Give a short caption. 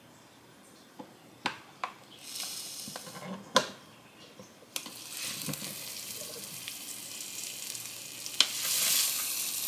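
An electric sandwich press clicks open, and melted cheese sizzles on its hot plates.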